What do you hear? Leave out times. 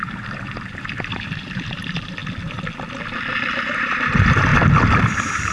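Scuba diver's regulator breathing heard underwater.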